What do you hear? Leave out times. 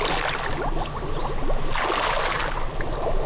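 Shallow, muddy water sloshing and splashing around a person's legs as they wade.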